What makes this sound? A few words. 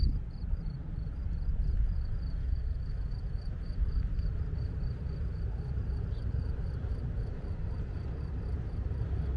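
cricket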